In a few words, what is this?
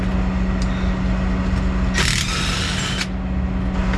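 impact wrench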